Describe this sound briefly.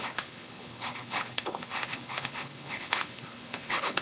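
Pencil writing on paper: faint, irregular scratching strokes of the lead as a short note is written.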